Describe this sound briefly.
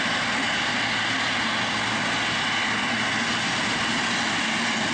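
Boeing 777 twin jet engines at high power.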